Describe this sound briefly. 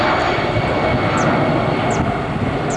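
Airbus A319's twin CFM56 turbofan engines at take-off thrust as the jet accelerates down the runway.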